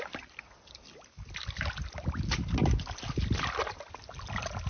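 Hands squelching and sloshing through wet mud and shallow muddy water while groping for fish, in irregular splashes, the loudest a little under three seconds in.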